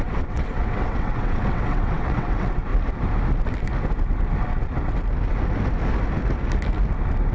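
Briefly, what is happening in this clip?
Wind buffeting the microphone of a bicycle-mounted camera while riding, mixed with road and tyre rumble: a loud, steady, muffled rush with scattered crackles.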